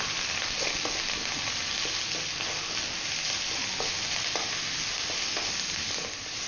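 Sliced onion, fresh curry leaves and garlic-ginger paste sizzling in mustard oil in a wok on high heat: a steady frying hiss. A wooden spatula stirs through them, with scattered light clicks and scrapes against the pan.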